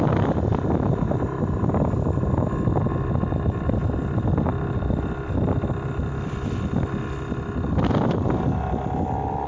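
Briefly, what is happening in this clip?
Mariner 15 HP outboard motor running steadily as the small boat moves under way, with wind buffeting the microphone.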